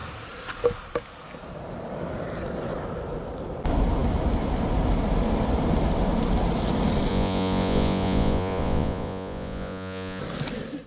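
Wheels rolling over an asphalt path, with wind rushing on the microphone, and a couple of sharp clicks about half a second in. The rushing rumble gets louder from about three and a half seconds in.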